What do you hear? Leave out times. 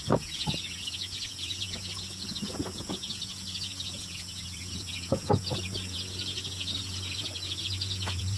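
Knife work on a thin wooden stick, with about four sharp knocks of wood on the wooden plank.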